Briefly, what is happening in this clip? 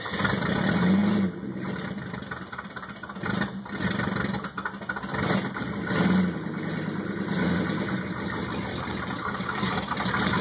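1962 Lincoln Continental's 430 V8 being started after a Carter ABD carburetor rebuild: a short crank, a pause.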